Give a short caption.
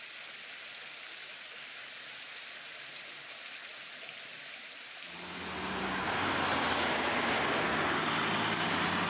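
Water splashing from an overshot wooden water wheel, a steady quiet hiss.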